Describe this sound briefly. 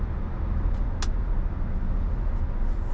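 Steady low engine rumble on a ferry's enclosed vehicle deck, with a few faint clicks and knocks.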